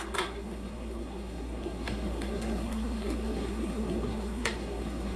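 Pork frying in a pan of bubbling oil over a steady low hum, with a few light clicks of a utensil against a steel pot as the broth is stirred.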